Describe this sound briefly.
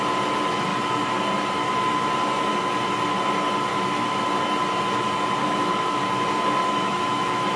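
Vertical milling machine running steadily with a constant whine while drilling a series of holes in a metal bar.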